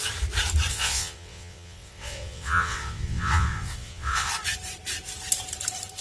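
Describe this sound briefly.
Half a lemon dipped in salt being rubbed over a tarnished brass plate: faint gritty scrubbing strokes.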